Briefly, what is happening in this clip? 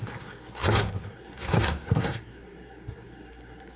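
A knife chopping on a cutting board.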